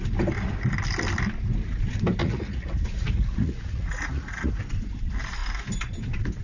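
Low, steady rumble of wind on the microphone aboard a boat, with a few sharp knocks of a knife on a plastic cutting board as bait fish is cut up.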